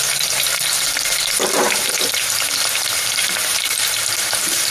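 Chopped onion and curry leaves sizzling in hot oil in a pressure cooker pan, a steady crackle of frying for the tempering. There is one brief, louder clatter about one and a half seconds in.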